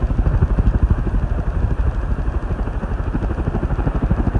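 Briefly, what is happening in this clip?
1984 Hunter Original ceiling fan, a 2.5 amp three-speed model, running on high. The steady whoosh of air from the blades pulses rapidly, and the motor's very mild, low hum is barely heard beneath it.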